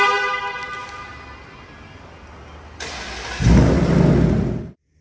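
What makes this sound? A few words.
car horn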